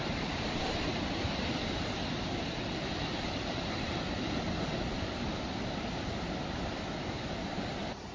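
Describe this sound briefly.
Steady noise of heavy surf breaking on the reef, with wind on the microphone.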